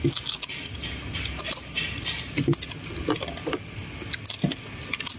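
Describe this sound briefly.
Scattered clinks and clicks of dishes and eating utensils at a meal table.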